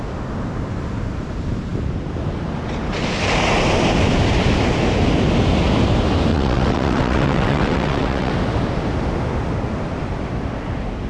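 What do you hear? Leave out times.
Ocean surf breaking on a sandy beach, the noise swelling and easing in three long surges.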